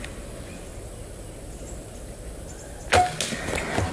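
Gamo Arrow .22 unregulated PCP air rifle firing a single shot about three seconds in, after a quiet stretch; the shot comes late in the air fill, when the velocity is dropping off. A second sharp click follows at the very end.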